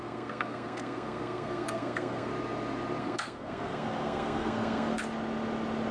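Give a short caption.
Electric blower fan starting: a few light clicks.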